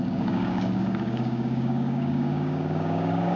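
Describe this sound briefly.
Pickup truck with dual exhaust pulling away and accelerating, its engine note climbing steadily through the gear.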